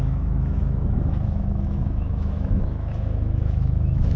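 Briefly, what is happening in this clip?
An aircraft engine droning overhead, its steady hum growing louder and brighter over the stretch as it comes closer.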